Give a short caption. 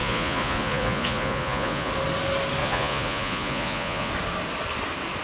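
Steady rain with scattered drops ticking close by. Under it.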